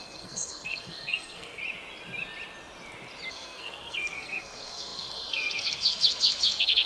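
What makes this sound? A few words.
songbird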